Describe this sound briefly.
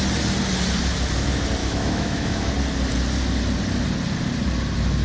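ATV engine running steadily under load while ploughing through deep floodwater, with water churning and spraying off the wheels.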